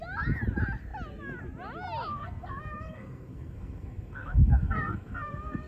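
Distant high-pitched voices calling and chattering across the water, with low gusts of wind on the microphone about half a second in and again near the end.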